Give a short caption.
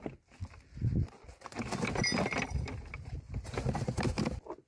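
Handling noise as a hook is worked out of a freshly caught fish by gloved hands.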